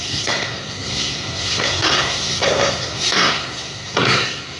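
Metal spatula scraping and clinking against a steel frying pan as grated boiled potato is stirred into fried vegetables, with about four sharper knocks among the scraping.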